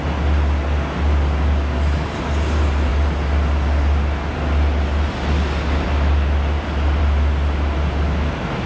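Railway station hall ambience: a loud, steady deep rumble under a wash of echoing noise.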